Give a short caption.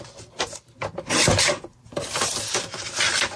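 Paper rustling and sliding as a large sheet of wallpaper is pushed and smoothed into place on a paper trimmer.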